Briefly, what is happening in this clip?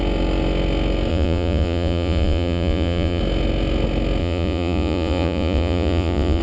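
Single-seat Falcon XP ultralight's engine running in flight, heard on board.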